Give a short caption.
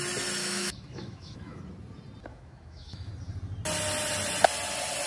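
Cordless drill driving screws into wood, in two runs.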